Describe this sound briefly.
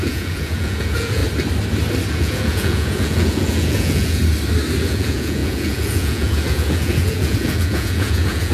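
Freight train cars, mostly boxcars and covered hoppers, rolling past close by.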